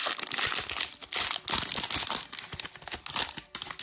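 Foil booster pack of trading cards being torn open and crinkled by hand: a dense, irregular run of crackling and tearing.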